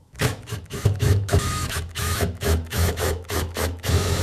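Cordless driver backing screws out of a plastic power-tool handle housing, running in several short bursts with brief pauses between them.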